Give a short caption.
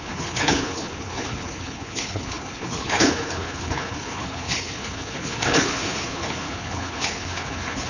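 Automatic paper cake-cup forming machine running.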